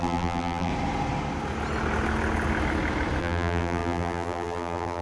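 Diesel semi truck engine running close by, a steady low rumble that eases slightly near the end.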